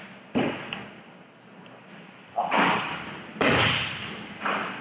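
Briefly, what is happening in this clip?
Aikido breakfalls: bodies landing on the dojo mats, a series of about six sharp thuds, each trailing off with a short echo.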